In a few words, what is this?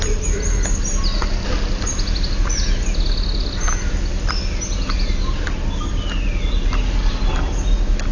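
bird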